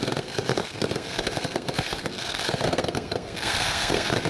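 Aerial fireworks display: shells bursting overhead in a loud, rapid, unbroken run of bangs and pops.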